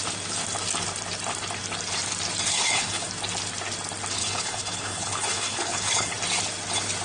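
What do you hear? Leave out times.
Pot of chicken soup simmering on a stove, a faint steady bubbling hiss over a constant low hum, with a few sharp clicks and knocks now and then.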